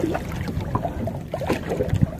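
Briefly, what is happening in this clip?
Choppy sea water sloshing irregularly against the hull of a small outrigger boat as it drifts with the engine off.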